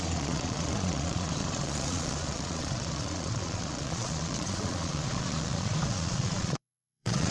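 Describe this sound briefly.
Steady low rumble of road traffic.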